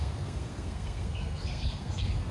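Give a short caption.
Many small birds chirping and singing.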